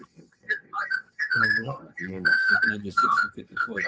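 A person talking, the voice thin with a whistling edge to it, after a short pause at the start.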